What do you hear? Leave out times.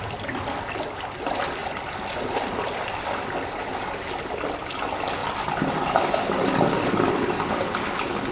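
Steady rushing, swirling water, growing gradually louder and deeper in tone as it goes.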